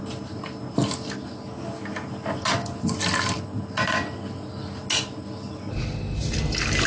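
Milky Kashmiri chai being stirred and ladled in a steel pan, the ladle knocking against the pan a few times. About five and a half seconds in, the hot chai is poured from the pan through a strainer, a splashing pour that grows louder for about two seconds.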